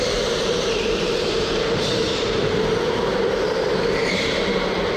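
Electric go-karts running hard on an indoor concrete track: a steady motor whine under road and tyre noise, with short tyre squeals as the karts slide through corners, near the start, about two seconds in and again near the end.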